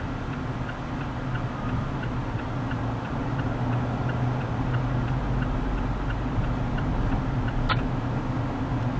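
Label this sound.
car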